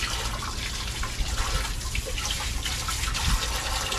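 Tap water running steadily into a concrete sink and splashing over hands rinsing a freshly scrubbed armored catfish.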